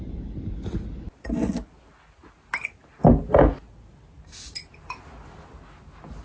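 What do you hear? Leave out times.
Handling noises on a hard tabletop.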